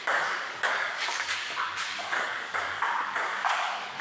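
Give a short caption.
Table tennis balls clicking off rackets and bouncing on tables: irregular sharp taps from a rally and from other tables in play.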